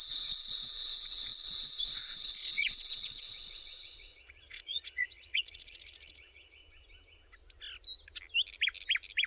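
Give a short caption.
An insect, cricket-like, singing in two long bouts of rapid, even pulses.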